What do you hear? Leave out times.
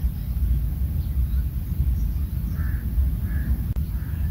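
Outdoor ambience: a steady low wind rumble on the microphone, with faint bird calls that come in short pairs a few times, crow-like caws. The knife cutting through the chicken is not clearly heard.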